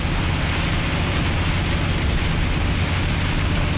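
Steady noise inside a truck cab at motorway speed in heavy rain: the truck's engine drone under the hiss of tyres on the wet road and rain on the windscreen.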